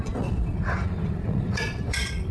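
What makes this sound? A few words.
tableware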